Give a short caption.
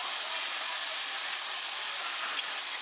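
Industrial band saw machine running steadily through a cut, a continuous hissing, rasping noise with a faint steady tone underneath.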